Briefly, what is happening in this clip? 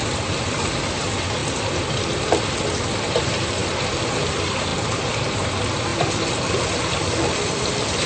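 Steady sizzle of chicken pieces frying in a pan on the stove.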